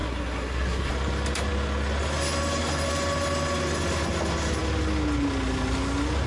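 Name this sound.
excavator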